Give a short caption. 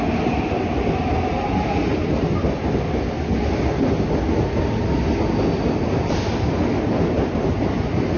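CPTM electric commuter train passing close along the platform.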